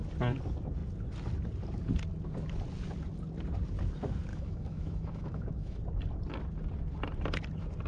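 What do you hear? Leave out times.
Steady low rumble of wind on the microphone and choppy water around a small open fishing boat, with scattered short clicks and knocks from handling on board.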